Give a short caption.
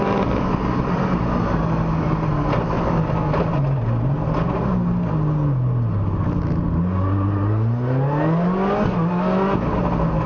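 Ford Fiesta R5 rally car's 1.6-litre turbocharged four-cylinder engine at full throttle, heard from inside the cabin, revving up through a quick series of gear changes.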